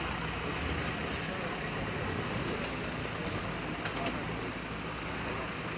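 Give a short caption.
Heavy diesel vehicles running steadily with a low engine hum, with people talking in the background.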